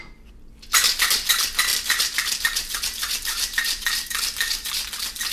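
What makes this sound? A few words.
cocktail shaker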